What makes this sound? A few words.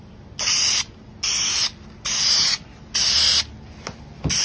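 spray finish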